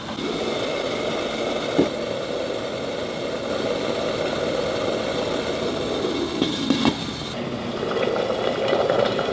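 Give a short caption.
Water boiling in a stainless steel steamer pot over a gas burner, a steady bubbling hiss.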